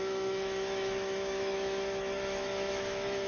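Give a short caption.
BMW M1 race car's straight-six engine at full throttle, heard from inside the cockpit.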